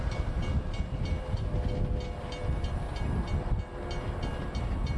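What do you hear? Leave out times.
Recreated pass-by of an Amtrak EMD F40PH passenger train: a heavy rumble with fast, regular clicking of wheels over rail joints.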